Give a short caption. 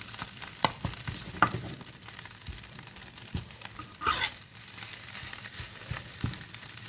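Egg fried rice sizzling in a nonstick wok while a metal spatula stirs and scrapes it, with frequent sharp taps and scrapes against the pan.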